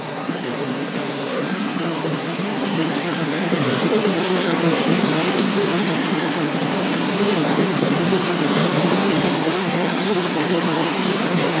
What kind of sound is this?
Sound effects > Natural elements and explosions
gusts on coniferous tree 2
britany, pine, coniferous, gusts